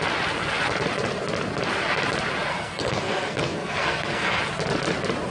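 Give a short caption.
Fireworks display.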